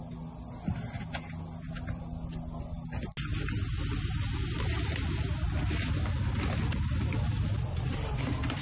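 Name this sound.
banana leaves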